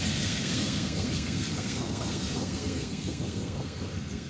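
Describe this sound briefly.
Freight cars rolling past, their steel wheels clattering steadily over the rails. A multi-chime locomotive horn.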